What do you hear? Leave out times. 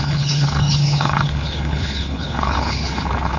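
Outdoor birdsong: high chirps, and a few stretches of fast-pulsed, rasping calls.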